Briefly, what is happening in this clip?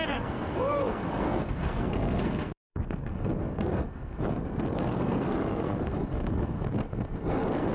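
Loud wind buffeting the camera microphone during a parachute canopy descent.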